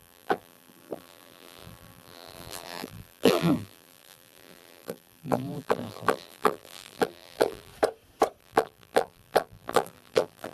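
A short vocal sound, falling in pitch, about three seconds in, and a few brief voiced sounds a couple of seconds later. The rest is sharp knocks or taps, a few scattered ones early on and then a quick irregular run of them, about three a second, in the last five seconds.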